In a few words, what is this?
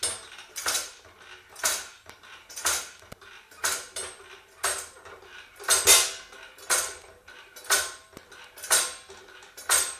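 trolley jack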